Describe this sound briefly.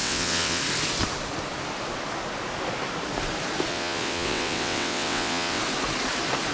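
Steady rushing of a shallow woodland brook running over stones.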